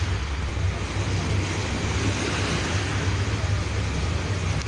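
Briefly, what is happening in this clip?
Surf washing in at the shoreline with wind rumbling on the microphone: a steady hiss of water over a constant low rumble.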